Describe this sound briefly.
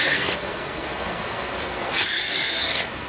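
DeWalt 18V cordless impact wrench run in two short bursts on the car's underbody bolts.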